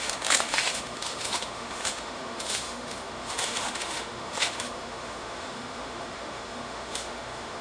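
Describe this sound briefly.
Crinkling and tearing of a small sachet as it is handled and opened by hand: scattered light clicks.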